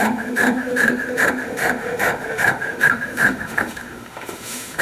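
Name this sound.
scissors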